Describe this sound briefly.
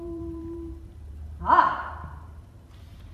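Voices sounding vowels in turn: a steady held vowel.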